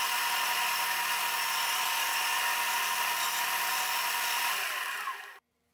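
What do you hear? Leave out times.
Belt sander running steadily while a welded aluminum part is pressed against the abrasive belt, a dense grinding hiss over the motor's hum.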